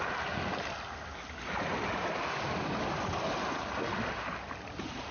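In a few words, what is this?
ocean waves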